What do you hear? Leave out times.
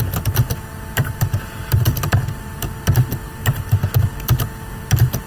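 Typing on a computer keyboard.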